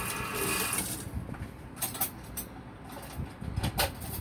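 Kitchen tap water running for about a second near the start, then scattered light clicks and knocks of things being handled at the counter.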